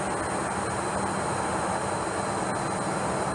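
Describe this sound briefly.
Steady engine and airflow noise inside an aircraft in flight, heard on board a VC10 K3 tanker.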